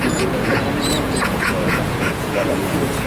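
Spectators' murmur with several short, high-pitched squeaks and chirps scattered through it, the sharpest about a second in.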